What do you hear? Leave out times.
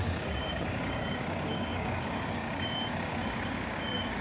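Fire engine's reversing alarm beeping in a steady, evenly spaced high pitch over the truck's diesel engine running as it backs up.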